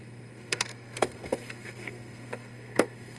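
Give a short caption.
A steady low electrical hum with a few sharp clicks and taps of small parts and tools being handled over an open radio chassis.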